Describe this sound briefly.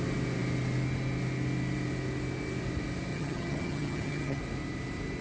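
OXE300 diesel outboard running steadily under way, a low engine tone with its harmonics, over the rushing of the boat's wake.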